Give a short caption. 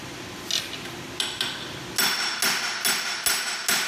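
Hammer striking a steel drift to drive a rusted-in brake pin out of an Allis Chalmers C tractor's axle casting, with a ringing metal-on-metal clang. A few scattered blows come first.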